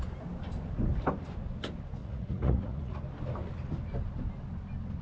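Steady low rumble of a fishing boat at sea, with scattered knocks and clicks from the boat and fishing gear.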